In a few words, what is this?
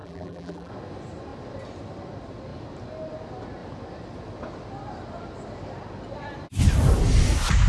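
voices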